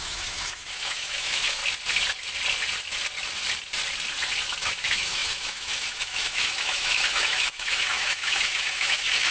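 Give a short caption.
Flour-coated chicken hearts deep-frying in hot oil.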